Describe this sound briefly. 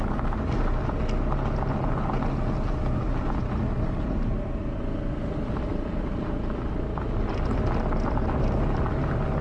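Vehicle driving along a gravel road, heard from a camera mounted on it.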